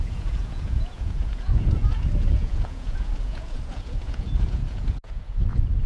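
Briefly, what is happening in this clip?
Wind buffeting the microphone in irregular low gusts, with footsteps and faint voices underneath.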